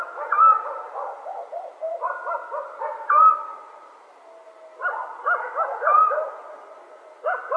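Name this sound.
animal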